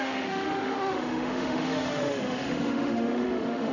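Lightning sprint cars racing on a dirt speedway oval, several engines running hard at once. Their notes rise and fall and overlap as the cars go through the turns.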